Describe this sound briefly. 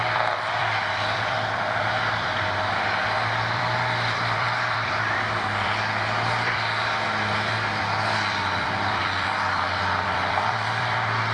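Diesel farm tractor engines running hard at full throttle while pulling a weight-transfer sled, loud and continuous.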